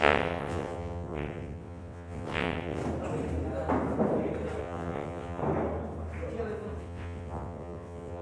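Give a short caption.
Pool balls clicking: a cue tip striking the cue ball and balls knocking together.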